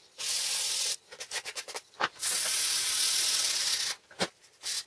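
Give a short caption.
Disc sander grinding a small metal piece held against its abrasive disc.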